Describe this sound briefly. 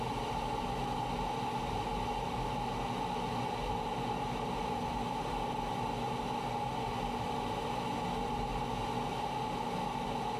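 Cockpit noise of a T-45 Goshawk jet trainer in flight: the steady drone of its single Adour turbofan engine and rushing air, with a prominent mid-pitched hum that does not change.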